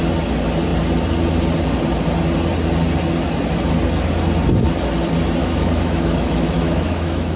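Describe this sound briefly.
A steady mechanical hum at a constant pitch.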